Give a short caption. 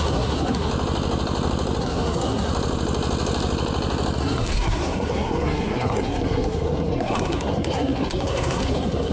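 A steady motor-like drone runs throughout, with a few sharp clicks and knocks from handling a baitcasting fishing reel.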